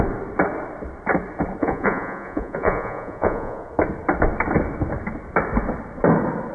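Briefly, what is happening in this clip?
A toy car's body being crushed under a high-heeled shoe.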